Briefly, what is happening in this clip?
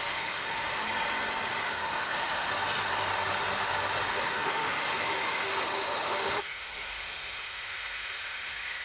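Small bench belt grinder running with the steel of a knife blade pressed against the belt, grinding with a steady hiss that changes character a few times.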